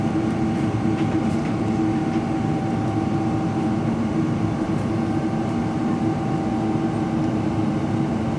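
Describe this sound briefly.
Steady cabin noise of a Boeing 777-300ER climbing out, heard from a window seat beside its GE90 engine: a broad, even rush of engine and airflow with a constant low hum and a fainter higher tone held throughout.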